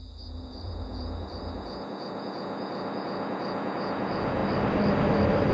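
Crickets chirping in a steady pulsing trill, under a broad rushing noise that swells steadily louder throughout.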